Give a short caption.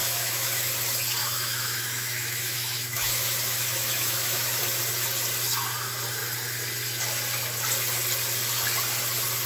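Water pouring steadily into a large aluminium cooking pot of browned pork pieces, filling it to boil the meat.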